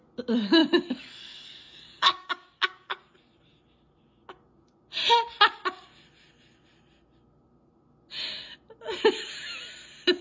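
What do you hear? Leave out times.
A person laughing in several breathy, chuckling bouts.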